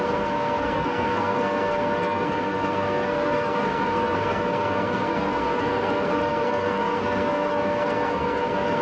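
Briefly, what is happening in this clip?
Diesel train engine running steadily, a drone of several held tones with a whine that does not change.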